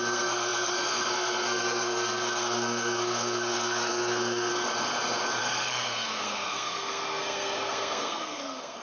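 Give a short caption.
Random orbital sander running steadily against the wooden plywood hull, with a dust-extraction vacuum drawing through its hose.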